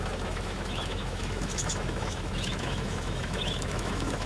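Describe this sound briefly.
Wild budgerigars landing and moving about on the car's bonnet and roof: scattered taps and scrabbles of their feet on the metal and glass, with a few short chirps, heard from inside the car over a low steady hum.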